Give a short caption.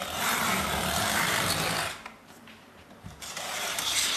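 A large cardboard shipping box being opened by hand: its plastic strapping cut and pulled off, with cardboard scraping and rubbing and a cutter working at the tape.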